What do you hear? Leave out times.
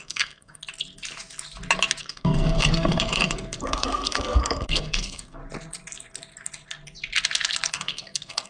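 Close-miked eating sounds: wet chewing and lip smacks, with fingers squishing curry-soaked rice and scraping it on a steel plate, in many short clicks and squelches.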